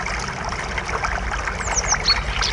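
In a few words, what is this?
river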